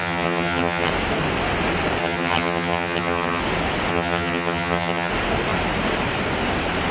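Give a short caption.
Steady rush of canal water pouring through a sluice gate, a constant loud noise with no single splashes standing out.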